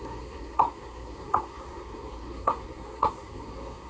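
Four short, sharp clicks at uneven spacing, the first about a second in and the last two close together near the end.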